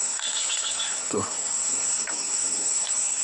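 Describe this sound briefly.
Steady, high-pitched chorus of insects.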